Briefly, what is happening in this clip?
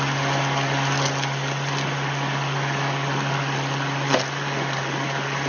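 Ryobi 40-volt brushless cordless lawn mower started by push button: after a couple of faint clicks.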